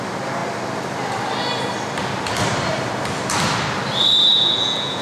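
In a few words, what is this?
whistle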